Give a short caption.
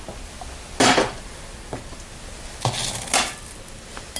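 China knocking and clinking on a wooden table.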